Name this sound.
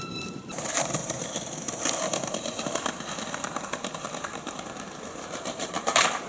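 skateboard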